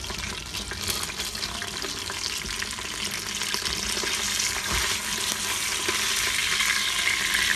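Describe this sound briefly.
Oil sizzling and crackling as a golden pomfret pan-fries in the inner pot of an electric pressure cooker, with a spatula scraping the pot as the fish is turned and lifted.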